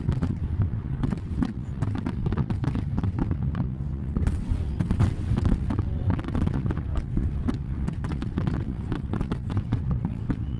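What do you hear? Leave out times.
Aerial fireworks display at its height: many shells bursting in quick succession, their bangs overlapping into a continuous rumble.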